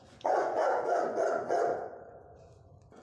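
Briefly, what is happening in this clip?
Rottweiler barking in a run of about seven loud barks, some short and some drawn out.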